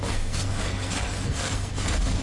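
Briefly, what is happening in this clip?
Hand brush scrubbing the sheet-metal side of a refrigerator: a run of short, irregular rubbing strokes.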